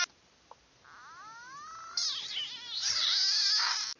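A frog screaming in distress as a finger pokes at it: rising, wailing cries, then a louder harsh screech that cuts off near the end. A short pitched call from a previous clip breaks off just after the start.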